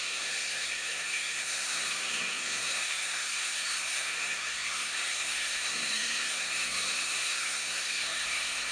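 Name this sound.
rotary polisher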